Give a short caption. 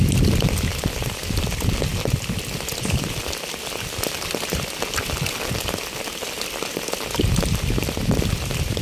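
Steady rain falling on a wet path, puddles and fallen leaves, with many distinct drop ticks through an even hiss.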